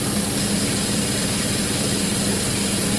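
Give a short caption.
Engine idling steadily with a low, even hum.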